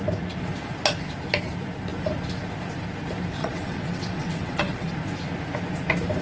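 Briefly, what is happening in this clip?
Chicken pieces sizzling in a pot in their own juices with ginger and onion while a wooden spatula stirs them. Scattered knocks and scrapes of the spatula against the pot come through.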